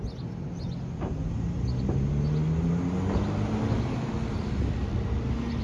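New Flyer XD60 articulated city bus engine accelerating as the bus pulls away, its note rising in pitch about halfway through and then holding steady, over city traffic rumble.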